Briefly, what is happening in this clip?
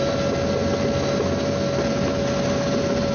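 Helicopter in flight heard from inside its cabin: a loud, steady din of turbine engines and rotors, with a constant high whine running through it.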